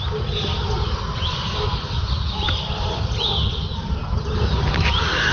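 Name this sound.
bird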